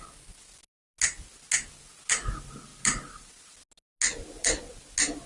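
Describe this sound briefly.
Discovery Opt ED AR 1-6x24 riflescope's adjustment turret being turned one detent at a time: eleven crisp, distinct clicks, unevenly spaced, some in quick pairs. Each click is one 0.1 milliradian step, 1 cm at 100 m.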